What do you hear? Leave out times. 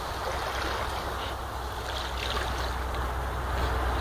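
Small waves lapping on a sandy shore.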